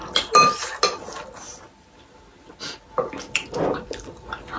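Metal spoons clinking and scraping against glass bowls: a few sharp clinks in the first second, a short pause, then lighter scattered taps.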